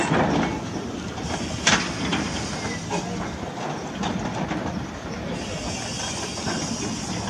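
Peckett 0-4-0 saddle-tank steam locomotive hauling a train of wagons, with the rumble and clank of the locomotive and wagons on the rails and a sharp knock about one and a half seconds in. A hiss of steam starts about five seconds in and fades near the end.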